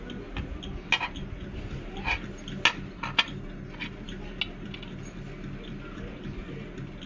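Several sharp metallic clinks and taps in the first half, a metal coin handled and knocked against a hard tiled tabletop.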